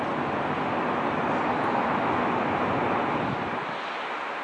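Jet airliner flying past low on its landing approach: a steady rushing engine noise that swells to its loudest one and a half to two and a half seconds in and then eases off.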